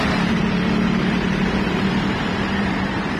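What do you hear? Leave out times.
Steady road-traffic noise.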